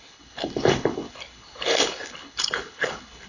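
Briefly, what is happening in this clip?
Close-miked chewing of fries, with crunching and small wet mouth sounds in scattered bursts.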